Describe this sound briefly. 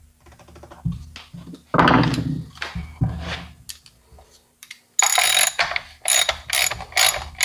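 Hand tools working on a Craftsman chainsaw. Small metallic clicks and rattles come as a screwdriver turns the chain-tension adjuster.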